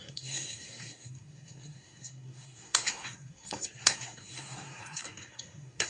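A metal spoon stirring marinated chicken cubes in a glass bowl, with a few sharp clinks of spoon on glass about 2.5, 3.5 and 5.5 seconds in, over a low steady hum.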